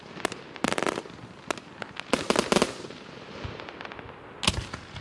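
49-shot consumer fireworks cake firing: sharp cracks and bangs of shells launching and bursting, coming in quick clusters roughly every one and a half seconds.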